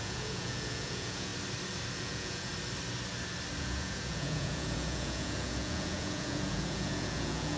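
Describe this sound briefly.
Holz-Her Cosmec Conquest 510 CNC router running: a steady machine hum with a high, even whine over it.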